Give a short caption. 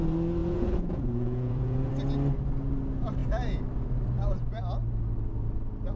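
Tuned 1.9 TDI diesel engine of a Mk4 VW Golf, heard from inside the cabin, accelerating hard from a standing start.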